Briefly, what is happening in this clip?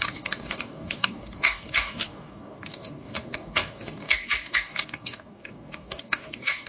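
Torque driver clicking as it tightens the optic's mounting screws to about 18 inch-pounds: a run of light clicks.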